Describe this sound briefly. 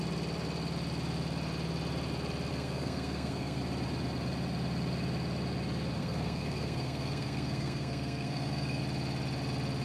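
Automatic carpet washing machine.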